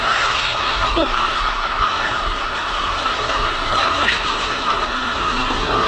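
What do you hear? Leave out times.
Water rushing down an open fibreglass water slide flume as a rider slides through it, heard close up from the rider's camera.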